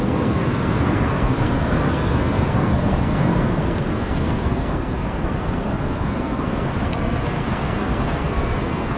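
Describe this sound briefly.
Ocean surf washing steadily on a beach, with wind buffeting the microphone.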